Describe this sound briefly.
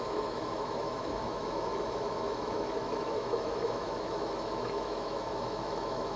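Kitchen tap running steadily.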